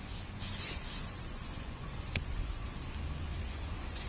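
Steady low rumble with a high hiss, and one sharp click a little past halfway.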